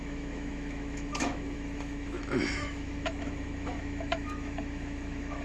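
A steady mechanical hum, with a few light clicks and taps as a wrench is set on the engine oil sump's drain plug.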